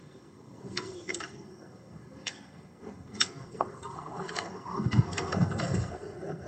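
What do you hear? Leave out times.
A great spotted woodpecker at a wooden feeder shelf with glass bowls: a string of sharp, irregular clicks and taps.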